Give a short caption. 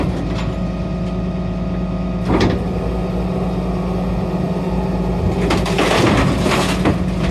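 2002 Dennis Phoenix refuse truck idling steadily at the rear.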